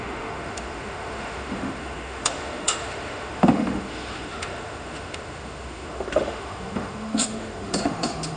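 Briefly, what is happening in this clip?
Scattered metal clinks and knocks of hand tools working on an industrial engine being assembled.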